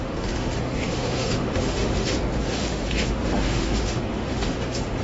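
A bare hand kneading and mixing a mashed-potato cutlet mixture in a steel plate: irregular soft squishing with light scrapes of the mash against the metal.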